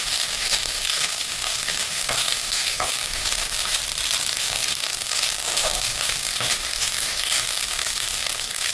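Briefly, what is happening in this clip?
Kinche with scrambled egg sizzling in a nonstick frying pan: a steady frying hiss.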